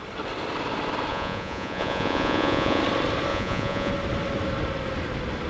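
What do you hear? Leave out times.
Motorcycle engine running under way, with wind rushing over the microphone.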